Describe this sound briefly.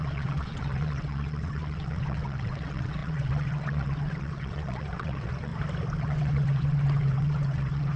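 Boat motor running steadily as the boat moves along, with water washing against the hull.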